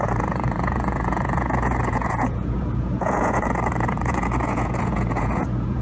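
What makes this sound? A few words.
dog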